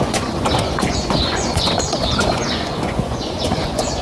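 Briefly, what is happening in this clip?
A small child's sneakers patting on brick paving as he walks and trots, a quick irregular run of soft footfalls. High short chirps of birds repeat over it.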